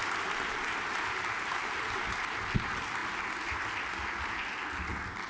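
Large seated audience applauding steadily, dying away near the end.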